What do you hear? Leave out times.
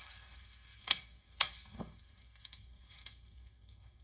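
Tomatoes, garlic and onion being moved by hand in a hot, dry cast iron skillet.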